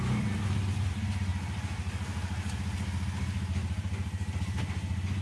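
Bajaj RE tricab's small engine running steadily with a fast even beat, heard from inside the passenger cab.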